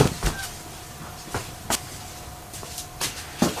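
A few soft, scattered knocks and footsteps as a person moves about fetching something, over a faint steady hum.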